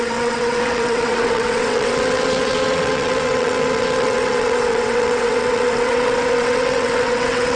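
FPV quadcopter's electric motors and propellers whining loud and steady, heard close up from the onboard camera; the pitch rises a little about one and a half seconds in and eases back down near the end as the throttle changes.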